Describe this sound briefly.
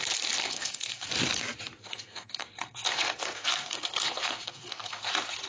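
A pink toy packaging wrapper crinkling and tearing as it is pulled open by hand, in long crackly stretches with short pauses.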